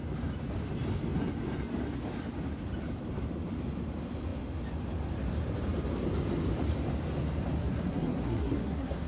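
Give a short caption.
Freight train cars rolling past, with a steady rumble and clatter of wheels on the rails.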